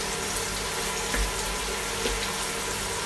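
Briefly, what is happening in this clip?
Salmon steak, onion and garlic sizzling in olive oil in a frying pan: a steady hiss. Under it, the induction cooktop hums steadily.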